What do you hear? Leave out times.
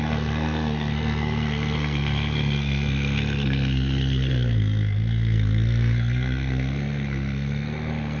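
Ferrari 458 Italia's V8 running at low revs as the car pulls away slowly, its pitch dipping and rising a few times.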